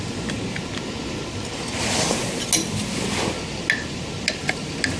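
Scattered light metallic clicks and clinks from a hex key and the steel parts of a shaper gear cutter's adjustable bracket being handled, with a faint scrape about two seconds in.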